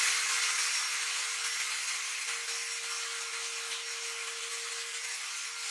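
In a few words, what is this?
vacuum cleaner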